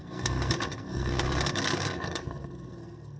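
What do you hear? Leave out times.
Engine of a 1987 Chevy Scottsdale pickup starting up after sitting unused for a while.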